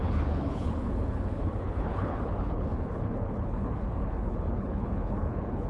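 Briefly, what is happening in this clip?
Steady low road and engine rumble of a car driving.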